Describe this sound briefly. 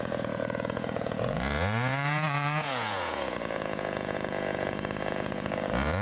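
McCulloch Pro Mac 570 two-stroke chainsaw cutting into the base of a tree. The engine runs steadily in the wood and several times climbs sharply to a high whine at full throttle before dropping back.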